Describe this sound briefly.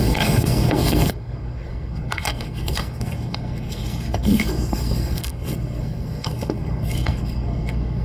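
Scattered sharp clicks and knocks with rustling.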